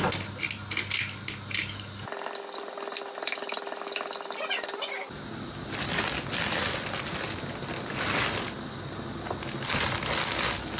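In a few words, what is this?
egg cracking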